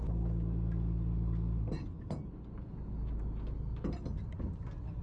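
Fishing boat's engine running with a steady low drone, which drops away about one and a half seconds in. Several sharp clinks and knocks of gear on deck follow.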